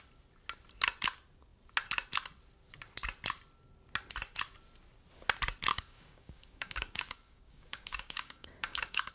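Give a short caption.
A small camera being clicked close to the microphone.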